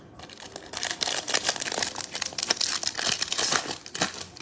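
The foil wrapper of a 2021 Bowman baseball card pack being torn open and crinkled by hand: a dense run of crackles that starts about a second in and dies away near the end.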